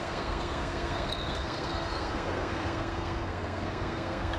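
Loud, steady din of heavy construction machinery, with a brief high metallic squeal about a second in.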